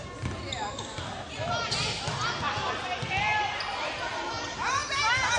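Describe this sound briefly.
A basketball bouncing on a hardwood gym floor as it is dribbled up the court, in the echoing space of a gymnasium.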